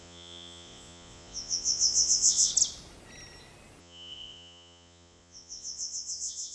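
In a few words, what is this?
bird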